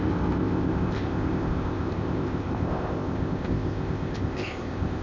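Airliner cabin noise in flight: an even roar of engines and airflow with a steady low hum.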